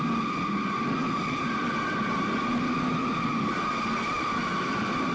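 AC Cobra drifting: tyres screeching in one long, steady squeal, with the engine running underneath.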